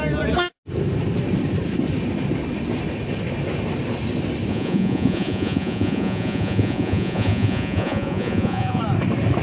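Steady running noise of a moving passenger train heard at an open coach door: wheels rolling on the rails, with wind. Faint voices come in near the end.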